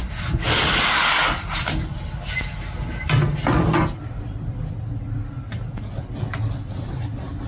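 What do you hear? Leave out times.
Rubbing and scraping on wood, in a few longer swells, with scattered knocks and clicks.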